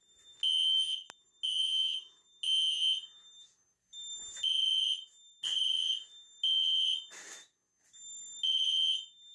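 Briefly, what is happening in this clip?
Fire alarm horns (System Sensor SpectrAlert horn strobes) sounding the temporal code-3 evacuation pattern after a manual pull station was pulled on a Simplex 4004 fire alarm system.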